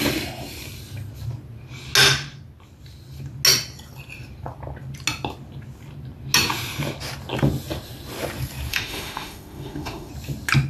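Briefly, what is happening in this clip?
A metal spoon scraping and clinking against a dish during a meal.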